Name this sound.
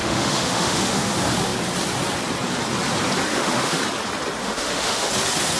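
rushing noise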